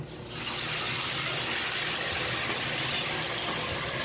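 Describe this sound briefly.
Two dull knocks.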